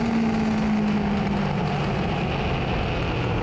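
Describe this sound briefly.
Honda CB500's parallel-twin engine running hard on track, its pitch rising and falling in three slow swells as the bike accelerates and eases off through the corners, over a steady rush of wind and road noise.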